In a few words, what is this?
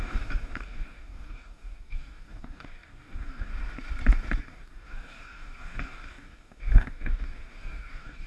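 skis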